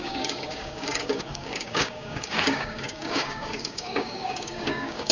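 Irregular clicks and light metal knocks of a wrench working at the alternator while the new V-ribbed drive belt is tensioned, with a louder clatter near the end.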